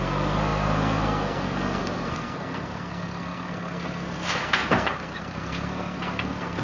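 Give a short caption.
JCB 4x4 backhoe loader's diesel engine revving up and down repeatedly as the machine works gravel.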